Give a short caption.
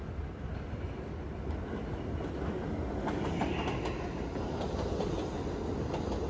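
New York City 6 train subway cars running on elevated track and along the station platform: a steady rumble of wheels on rail with clacking over the joints and a few short squeals.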